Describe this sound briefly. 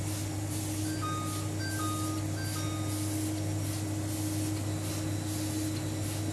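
Ryobi four-colour offset printing press running.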